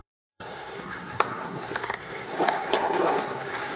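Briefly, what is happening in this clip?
Skateboard wheels rolling on concrete, a steady rumble broken by a few light clicks.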